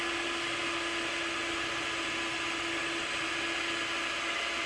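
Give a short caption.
Electric hand mixer running steadily as its beaters whip eggs into a foamy cake batter.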